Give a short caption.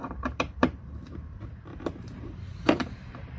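Sharp plastic clicks and knocks from a hand working at the clips of the empty window-switch housing in a VW Passat B6 door panel.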